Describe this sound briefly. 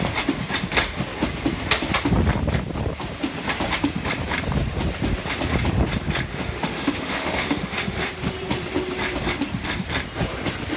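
Passenger coaches of an Indian Railways train rolling past close by, their wheels clattering over the rail joints in a dense, fast clickety-clack over a low rumble.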